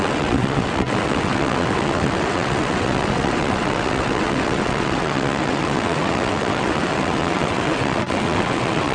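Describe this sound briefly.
Langfossen waterfall cascading down bare rock and pouring into the fjord: a loud, steady rush of white water.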